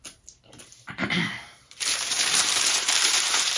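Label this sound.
paper wrapper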